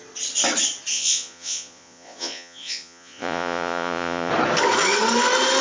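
A few light clinks and rustles from a stainless steel mixer-grinder jar and its plastic lid. About halfway in, the electric mixer-grinder motor starts and runs loud and steady, its whine rising as it spins up, grinding soaked green gram (moong dal) with ginger and cumin into dosa batter.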